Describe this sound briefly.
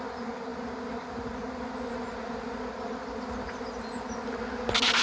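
Swarming honeybees in flight.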